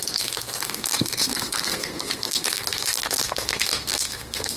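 Foil wrapper of a Pokémon Sword & Shield booster pack crinkling and crackling in the hands as it is worked at and pulled to tear it open, a dense run of quick, irregular crackles.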